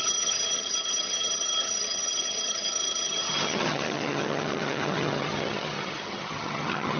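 Twin-bell alarm clock ringing with a steady metallic tone. It cuts off about three and a half seconds in as a hand silences it. A broad rushing noise follows, with a low thump near the end.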